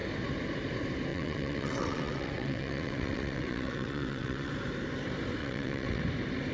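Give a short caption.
Flatbed tow truck engine running steadily at idle while it drives the hydraulics that level the bed under the loaded car.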